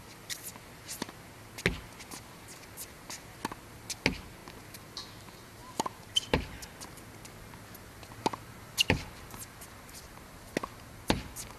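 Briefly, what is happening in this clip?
Tennis backboard rally: a tennis racket hitting the ball, the ball striking the backboard and bouncing on the hard court.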